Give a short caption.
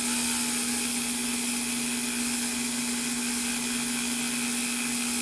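Handheld rotary tool spinning a felt polishing bob against a clear plastic window piece, buffing it with polish.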